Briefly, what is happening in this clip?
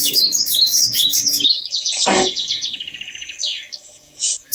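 Small birds chirping and twittering in quick repeated phrases.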